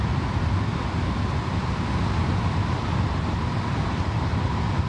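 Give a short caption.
Santa Fe freight train of piggyback truck trailers and diesel locomotives passing close by: a steady heavy rumble of wheels on rail.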